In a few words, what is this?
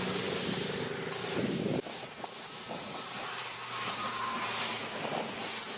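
spray gun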